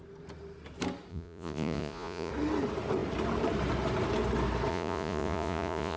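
Heavy rain falling: a dense patter of drops that swells up about two seconds in, after a couple of sharp clicks, and stays loud.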